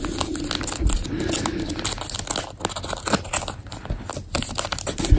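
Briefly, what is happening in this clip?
Baseball trading cards and their packaging handled by hand: a run of faint, irregular clicks and crinkles as the cards are shifted and flicked through.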